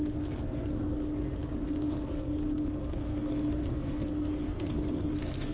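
Fishing boat's engine running steadily under a constant rush of water spray and splashing along the hull.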